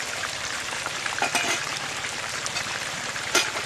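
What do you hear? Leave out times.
River fish frying in hot cooking oil in a pan: a steady sizzle broken by a few sharp pops of spitting oil.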